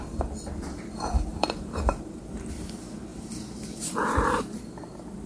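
A young kitten gives one short, faint mew about four seconds in, with soft low bumps of handling around it.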